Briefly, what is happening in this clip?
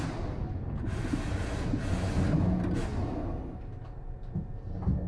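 Compressed air hissing out of a Hankyu 6300 series train's pneumatic equipment in two bursts.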